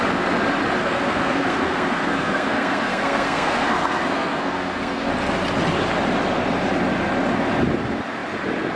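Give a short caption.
Diesel engine of a Mitsubishi MG-400 motor grader running steadily under load as its blade grades gravel.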